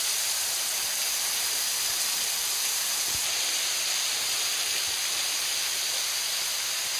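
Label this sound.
waterfall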